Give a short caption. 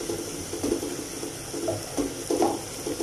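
Wooden spatula stirring and scraping sliced onions frying in oil in a nonstick pot, in irregular strokes over a steady sizzle, as the onions are just starting to brown.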